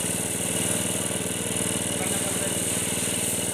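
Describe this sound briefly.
A power trowel's small gasoline engine running at a steady speed.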